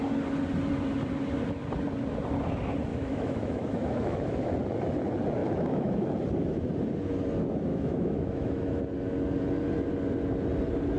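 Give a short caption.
Jet ski engine running steadily at speed, a constant drone with a held tone over a loud rushing noise.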